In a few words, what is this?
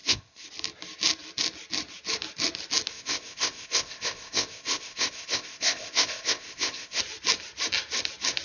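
hand saw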